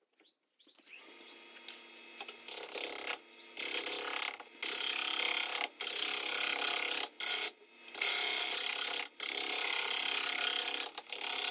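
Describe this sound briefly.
Turning gouge cutting a spinning eucalyptus burl bowl on a wood lathe.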